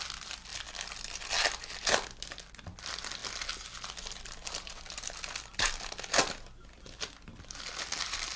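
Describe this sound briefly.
Foil trading-card pack wrappers being torn open and crinkled by hand, with frequent sharp rips.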